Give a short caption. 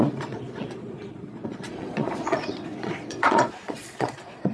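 Scattered sharp knocks and taps, as of hard objects being handled and set down.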